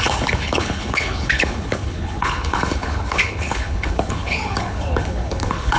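Plastic pickleballs popping off paddles in quick, irregular succession, a sharp hollow pop at each hit, from the rally on the near court and the games on the courts around it.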